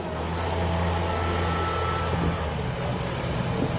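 Tractor and truck engines running at low speed, a steady low drone that eases off about two and a half seconds in. A faint high whine sounds over it in the middle.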